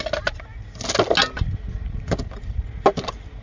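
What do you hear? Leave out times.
Hand digging in stony ground with a pick: a series of irregular sharp knocks and clinks of the pick striking rock and stones.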